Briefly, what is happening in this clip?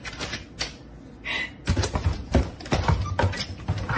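Hard plastic panels of a pet door clattering and knocking as a dog paws and pushes at them, in fast runs of clicks.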